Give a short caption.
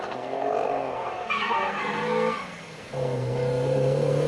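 Rally car engines revving hard, rising and falling in pitch again and again, with tyre squeal and skidding as the cars are drifted and spun. A BMW E30 rally car is among them.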